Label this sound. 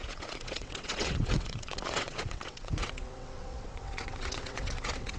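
crunching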